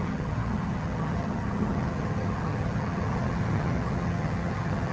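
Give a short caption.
Jeep CJ5 engine running as the Jeep drives over a dirt desert trail.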